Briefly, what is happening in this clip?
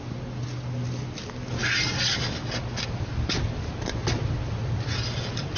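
Bare hands digging and sifting through dry, crumbly garden soil to pull potatoes out, with irregular rustling scrapes and small clicks of clods and stones.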